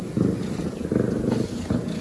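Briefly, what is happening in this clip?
F2 Savannah cat purring steadily, the purr coming in pulses with short dips between them as she breathes in and out: the purr of a happy cat.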